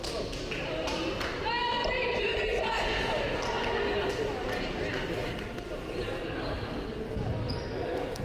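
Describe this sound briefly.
Murmur of players and spectators talking in a large gymnasium, with sharp knocks of a ball bouncing on the hardwood floor now and then.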